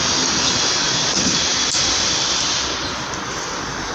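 Microfibre cloth wiping over a car's painted door panel: a steady rubbing hiss, with two sharp clicks about a second and a half and two seconds in.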